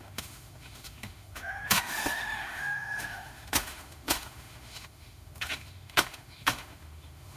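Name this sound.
rooster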